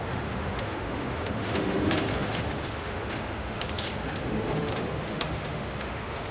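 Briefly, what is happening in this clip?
Birds feeding on seed on a wooden deck railing: scattered sharp taps and ticks over steady outdoor background noise, with a few faint, brief high chirps.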